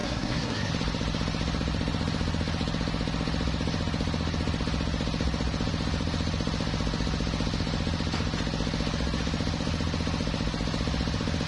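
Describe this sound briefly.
Homemade circular sawmill bench running steadily as teak boards are fed through its large blade, a constant low hum under the hiss of the blade cutting wood.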